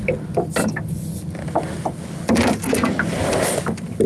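Handling noise from fishing tackle: irregular small clicks and knocks as the rod, reel and float line are adjusted. The loudest knock comes about two and a half seconds in, followed by about a second of rustling.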